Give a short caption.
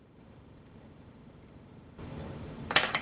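Light metal clicks and taps as small steel screws and aluminium vacuum-pod plates are handled and fitted together with a hex key.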